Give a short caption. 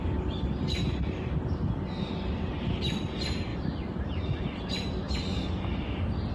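Birds chirping in the trees.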